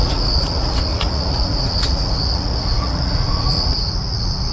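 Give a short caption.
Night crickets trilling steadily in one continuous high tone, with a couple of brief higher chirps and a low outdoor rumble beneath.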